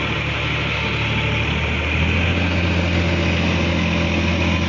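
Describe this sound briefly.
TAFE 5450 DI tractor's diesel engine running steadily under load while its rear-mounted rotary tiller churns flooded paddy mud.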